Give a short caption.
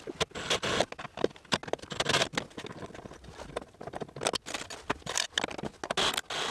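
Plastic zip-lock bag rustling and crinkling, with small metal bolts and tools clicking and scraping, as rudder hardware is handled and bagged. The sounds come in irregular clusters of clicks and rustles throughout.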